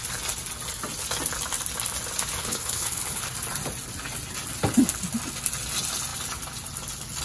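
Bánh xèo batter frying in hot oil in a wok: a steady sizzle with fine crackling throughout. A brief louder sound about five seconds in.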